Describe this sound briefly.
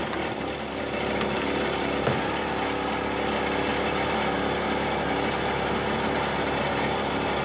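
Small gas engine of a hydraulic log splitter with a 13 gpm two-stage pump, running steadily under load while the ram pushes a large pin oak round through the wedge.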